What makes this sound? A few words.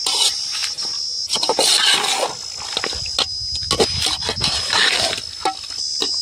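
insects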